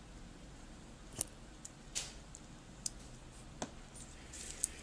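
A Kensington combination cable lock and its coiled steel cable being handled: a few separate light clicks and rattles, then a quick run of small ticks near the end.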